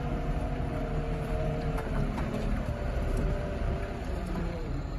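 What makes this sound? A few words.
heavy machinery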